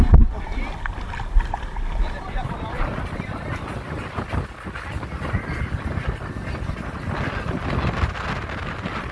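Wind and water noise aboard a catamaran under way, with voices faint in the background. There is a loud thump against the microphone just under half a second in.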